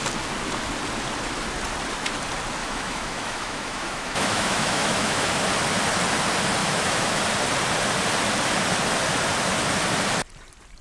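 Mountain creek rushing over rocks, a steady hiss of moving water. About three and a half seconds in it becomes louder and brighter as a small cascade is heard close up, then it cuts off sharply near the end.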